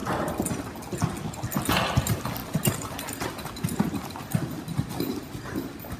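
Hoofbeats of a horse moving at a lively gait on soft dirt arena footing: a quick, uneven run of dull thuds. A short breathy rush comes about two seconds in.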